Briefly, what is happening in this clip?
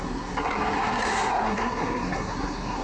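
JCB backhoe loader's diesel engine running steadily, with repeated sharp metallic clanks and knocks.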